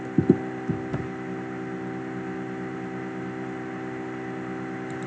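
Steady electrical hum made of several even tones, with three short, soft low knocks in the first second or so.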